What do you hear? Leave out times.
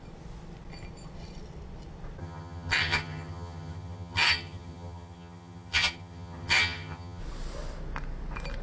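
Glass prep bowls and sauce bottles clinking and knocking on a kitchen countertop as ingredients are measured out.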